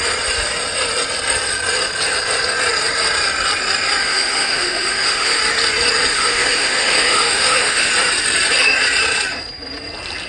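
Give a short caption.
Electric 550 brushed motor and geartrain of a 1/10 scale RC rock crawler whining as it drives over rocks, the pitch rising and falling with the throttle.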